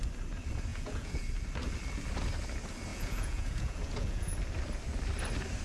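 Wind buffeting a GoPro microphone with a steady low rumble, over a mountain bike's tyres rolling on a packed dirt trail at downhill speed, with a few light rattles from the bike.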